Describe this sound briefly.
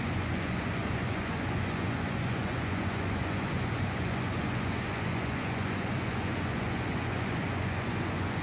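Loud, steady rush of a waterfall in full flow, white water pouring over stepped rock ledges into a churning, foaming plunge pool.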